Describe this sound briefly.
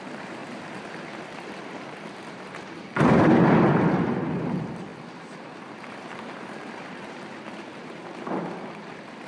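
Audience applause that slowly dies away.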